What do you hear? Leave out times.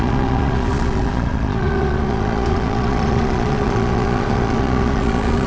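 ASV compact track loader's diesel engine running steadily, heard from the operator's seat, with a steady whine above it that drops out briefly several times and comes back.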